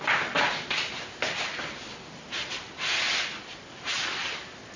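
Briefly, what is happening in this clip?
Microfiber cloth rubbed in firm, repeated strokes over an adhesive knee pad on a motorcycle fuel tank, pressing its 3M tape backing down.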